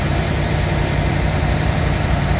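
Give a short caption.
Diesel engine of a 2007 Wirtgen W1900 cold milling machine running.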